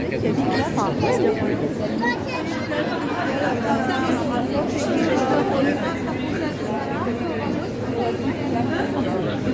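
Crowd chatter: many people talking at once, a steady babble of overlapping voices with no single speaker standing out.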